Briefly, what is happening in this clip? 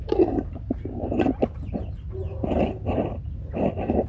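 A flock of northern bobwhite quail giving soft, repeated clucking calls while feeding.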